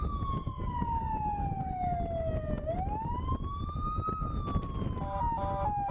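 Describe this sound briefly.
A siren wailing, its pitch rising and falling slowly, over the low rumble of a moving car.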